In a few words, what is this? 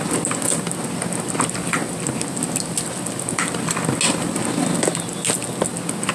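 tongs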